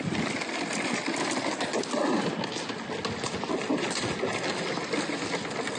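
Footsteps and the rattling of a wheeled suitcase rolling over pavement, with many small clicks.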